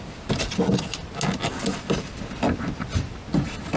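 A dozen or so irregular clicks and knocks from hands working a C5 Corvette's fuel filter and pressure regulator assembly and its push-lock fuel line fittings. The lines are being snugged and checked to be sure they are clicked in. The loudest knock comes about a second in.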